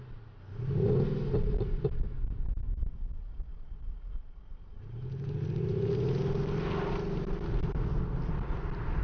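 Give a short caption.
Mercedes-Benz S350d diesel with a Cete Active Sound Unit, its exhaust sound actuators playing a deep AMG-style soundfile in dynamic mode: about six short revs in a row.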